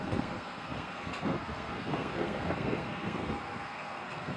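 Jet engines of a Boeing 757-300 rolling down the runway, heard from a distance as a steady roar with a faint whine running through it.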